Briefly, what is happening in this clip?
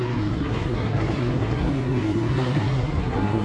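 Yamaha Banshee quad's two-stroke twin engine running under way.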